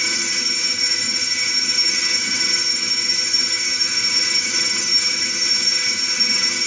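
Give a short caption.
Five-axis CNC machining centre milling a metal block with an end mill: a steady high-pitched spindle whine made of several constant tones over an even cutting hiss, unchanging in pitch and level.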